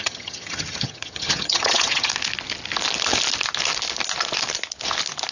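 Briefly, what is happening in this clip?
Clear slime packed with small white and green pieces being squeezed and kneaded between fingers: dense crinkling and crackling that swells with each squeeze.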